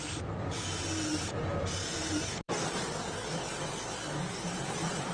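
Cordless drill boring into a wooden sword handle, the motor whining in short runs over a steady rushing noise, with a momentary break in the sound a little under two and a half seconds in.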